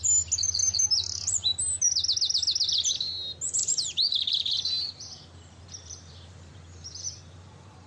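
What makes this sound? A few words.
songbird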